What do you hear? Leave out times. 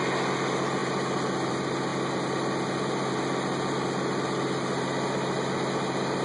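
Caterpillar 3412 V12 diesel engine running steadily at its governed generator speed, the generator holding about 480 V at 60 Hz during a test run.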